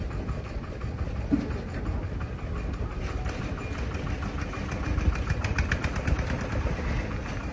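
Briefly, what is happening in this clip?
Motor of building-site machinery running steadily.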